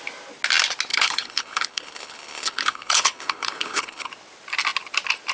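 Hard plastic action figure and toy bike parts clicking and rattling as they are handled and posed. The clicks come in four short flurries, the sharpest a little past the middle.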